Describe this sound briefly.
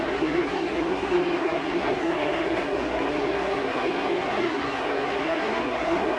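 MARTA rapid-transit rail car heard from inside the passenger cabin.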